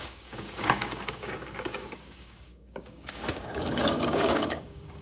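Sliding glass patio door being opened: a couple of sharp clicks from the latch and handle, then a rumbling scrape as the door rolls along its track between about three and four and a half seconds in.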